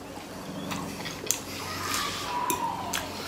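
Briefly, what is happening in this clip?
Metal fork clinking and scraping against a plate as spaghetti is twirled: a few light clinks.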